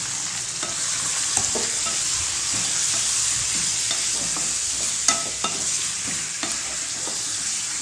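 Chicken pieces sizzling in hot oil in a metal kadai, a steady high hiss, with the spatula scraping and knocking against the pan many times as the chicken is stirred with salt and turmeric.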